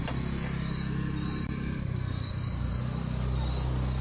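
Steady low rumble of a vehicle's engine and running noise, heard from inside the vehicle, with a faint steady high-pitched tone above it and a single sharp click about a quarter second in.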